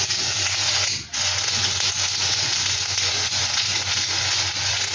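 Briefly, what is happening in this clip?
Electric arc welding: the arc crackles and sizzles steadily as a bead is laid on steel plate.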